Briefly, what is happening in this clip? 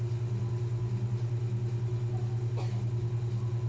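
Steady low mechanical hum that runs unbroken.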